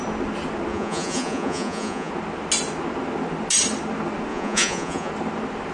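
Three short, sharp clinks about a second apart near the middle, the second the loudest, over a steady low background hum.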